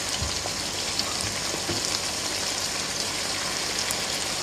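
Penne in tandoori-spiced tomato sauce sizzling gently in a pan on a low flame: a steady soft hiss with a few faint ticks.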